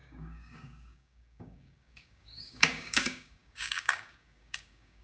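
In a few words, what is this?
air rifle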